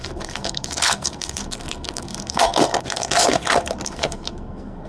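Foil wrapper of a Panini Chronicles baseball card pack crinkling and tearing as it is pulled open by hand: a run of sharp crackles that is loudest a little past halfway and stops about four and a half seconds in.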